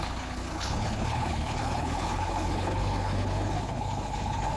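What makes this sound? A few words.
backhoe loader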